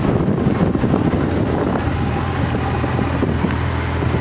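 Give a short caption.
Motor vehicle engine running steadily at low road speed.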